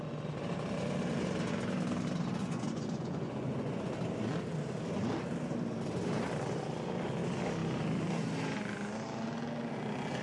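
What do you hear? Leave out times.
Engines of several classic racing motorcycles revving as the bikes ride out one after another, with repeated surges as each one passes.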